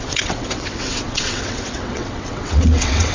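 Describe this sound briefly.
Close-miked chewing of soggy French fries: scattered wet mouth clicks and smacks.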